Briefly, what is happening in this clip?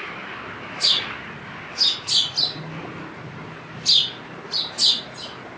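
House sparrow chirping.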